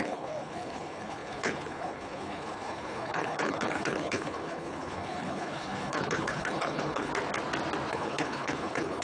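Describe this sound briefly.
Fingers striking the surface of a non-Newtonian fluid in a plastic tub, each quick jab making a sharp tap as the fluid firms up under the impact.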